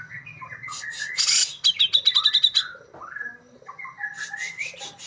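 Grey-cheeked bulbul (Alophoixus bres) singing: a varied run of chirps and whistled notes, with harsh chattering bursts and a rapid trill of repeated high notes about one and a half seconds in.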